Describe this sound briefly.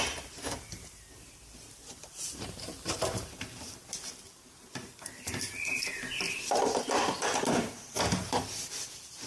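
Scattered clicks, knocks and rubbing as a Chromecast dongle and its cables are handled and plugged into a TV's HDMI port.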